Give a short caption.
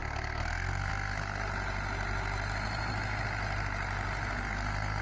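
Farm tractor's diesel engine running steadily under load while pulling a tillage implement, growing louder as it draws near.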